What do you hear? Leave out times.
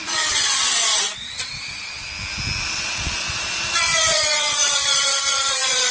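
Handheld rotary tool with a small grinding bit, grinding and smoothing the cut edge of a snorkel hole in a sheet-steel car fender. It cuts in and out in repeated gritty bursts over a high motor whine that rises and falls in pitch.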